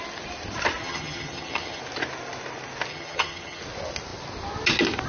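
A few sharp, isolated clicks and light knocks a second or so apart, the loudest a quick pair near the end.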